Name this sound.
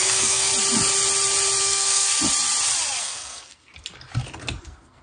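power drill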